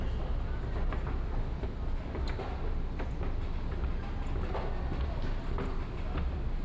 Taoyuan Station, Taoyuan City - Walk to the train station lobby
Walk to the train station lobby, Traffic sound, footsteps